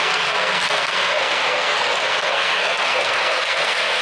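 O-gauge model trains, K-Line trains on Lionel FasTrack, running around the layout: a steady rushing rattle of wheels rolling on the three-rail track.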